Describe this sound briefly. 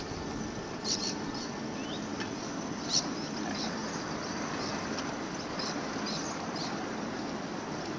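Battery-powered 5-inch gauge model tramcar rolling along its track: a steady rumble of small wheels on rail, with scattered high squeaks and clicks.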